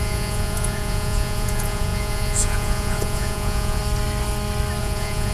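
Steady electrical mains hum and buzz, a constant drone of many fixed tones, with a faint tick near the middle.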